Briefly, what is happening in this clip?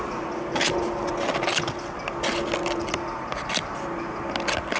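Victorinox steel scissors worked open and shut, the blades giving a few sharp metallic clicks at irregular intervals. The blades still close smoothly after the abuse test. A faint steady hum sits underneath.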